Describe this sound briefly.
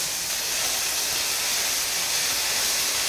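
Stick (MMA) welding arc from a PATON VDI-250P inverter at 230 amps, burning a 5 mm Paton Elite electrode on steel plate: a steady crackling hiss.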